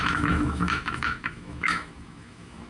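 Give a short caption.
A wooden stir stick clinking and scraping against the inside of a glass jar as salt is stirred into water, mixing an electrolyte.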